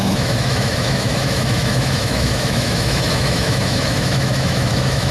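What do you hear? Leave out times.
1977 Gleaner M2 combine running steadily while harvesting soybeans: a continuous machine drone with a strong steady hum.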